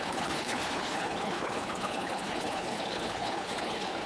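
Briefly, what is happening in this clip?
Aquarium water trickling and splashing steadily, as water circulates in the tank, under a faint steady hum.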